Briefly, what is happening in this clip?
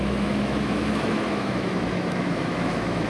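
Fire engine's diesel engine running and growing louder as it pulls away.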